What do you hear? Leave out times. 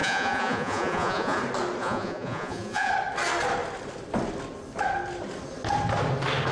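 A trials bike hopping on stacked wooden pallets: about eight irregular thuds as the wheels land, several with a short metallic ping ringing after the impact.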